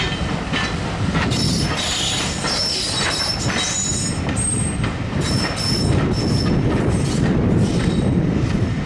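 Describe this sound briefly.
Passenger train behind GWR 'Manor' class 4-6-0 No. 7820 Dinmore Manor rolling past.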